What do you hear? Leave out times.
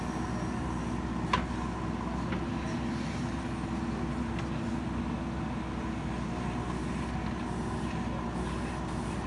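A JCB 3DX backhoe loader's diesel engine runs steadily while the backhoe digs.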